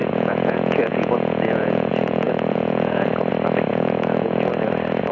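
Piper PA-28 light aircraft's piston engine droning steadily, picked up through the cockpit intercom. It cuts in abruptly at the start and drops out suddenly just after the end.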